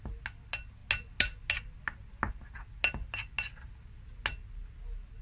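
Metal fork clinking against a glass mixing bowl while stirring dry flour mix: about a dozen sharp, irregular taps with a little ring to them, which stop about a second before the end.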